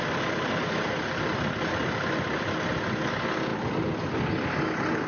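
Tractor's diesel engine running steadily, a dense continuous rumble that cuts off suddenly near the end.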